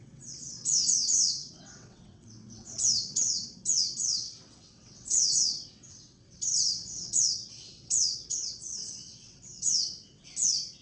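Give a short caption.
Female white-eye (pleci) calling noisily.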